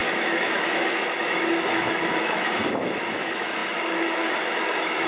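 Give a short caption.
Electric multiple unit standing at the platform with its onboard equipment running: a steady hum and whine that holds throughout.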